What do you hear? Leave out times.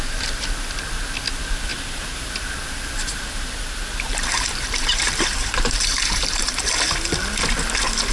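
Water lapping and splashing around a kayak as a hooked sea robin is brought up at the surface.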